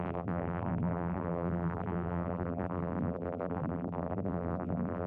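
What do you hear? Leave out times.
Mitsubishi F-2 fighter jet's single turbofan engine running at high power as the jet makes its passes.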